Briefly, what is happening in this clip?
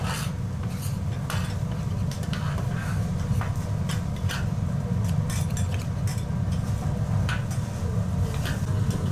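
Oyster blade and chuck flap steak pieces sizzling on a hot iron plate, with dense irregular crackling, over a low steady hum.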